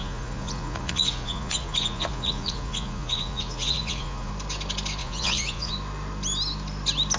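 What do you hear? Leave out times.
Bull-headed shrike calling: a long run of short, high chirps and twitters in irregular bursts.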